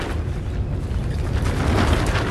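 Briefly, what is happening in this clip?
Nylon dome tent held up by its poles and shaken out, the fabric flapping and rustling in repeated swells to shake dog hair out of it.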